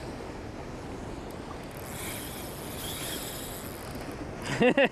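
Steady rush of turbulent spillway water churning below the dam outlets, with wind buffeting the microphone. Near the end a short voiced exclamation cuts in.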